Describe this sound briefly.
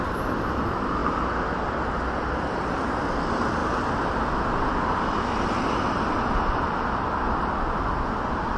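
Steady city road traffic noise, with cars passing close by and turning at an intersection.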